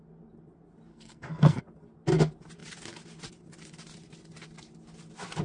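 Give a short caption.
Plastic cling film and the foam tray of raw chicken gizzards crackling as the pack is opened and tipped into an aluminium pot in a stainless steel sink, with a few sharp knocks on the steel.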